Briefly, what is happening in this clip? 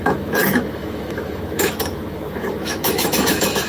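Handling sounds of an electrical cord being fed up through a brass table-lamp stem: scattered small clicks, taps and rustles.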